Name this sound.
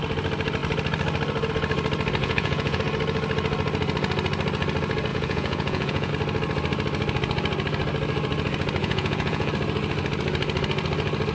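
tractor engine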